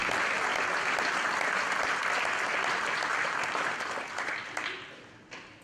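Audience applauding, the clapping thinning out over the last couple of seconds to a few scattered claps.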